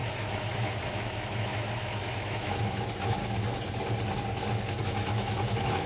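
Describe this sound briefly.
Custom-built 1970 Ford Maverick's engine idling steadily through its open electric exhaust cutouts.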